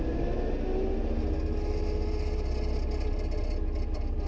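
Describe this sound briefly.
Turbocharged five-cylinder engine of an Audi Sport Quattro S1 rally car heard from inside the cabin. It runs at moderate revs.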